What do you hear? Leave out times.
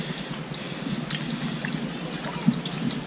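Wet squelching and dripping of mangrove mud and water underfoot.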